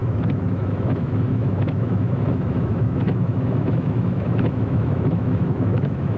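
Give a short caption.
Steady car cabin noise of engine and tyres on a wet road while driving, with faint scattered ticks.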